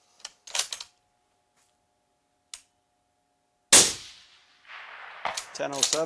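A single precision rifle shot just before four seconds in, sudden and the loudest sound, its report trailing off over about a second. A brief sharp noise comes about a second earlier.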